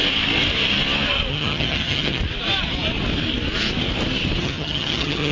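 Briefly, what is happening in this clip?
Several enduro motorcycle engines revving and blipping under load as the bikes climb over log and dirt obstacles, the pitch rising and falling over and over.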